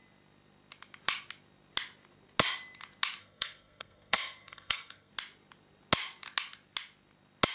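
Beretta PX4 Storm 9 mm pistol dry-fired several times: loud sharp metallic snaps of the hammer falling, a second or so apart, with quieter clicks of the trigger working and resetting between them.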